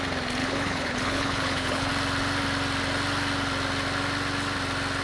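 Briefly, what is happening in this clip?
John Deere X300 riding mower's V-twin engine starting.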